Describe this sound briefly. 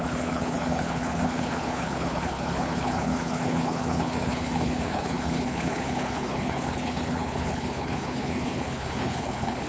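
Diesel tractor engines running under load as a Mahindra 415 DI tows a mud-stuck tractor and loaded trolley.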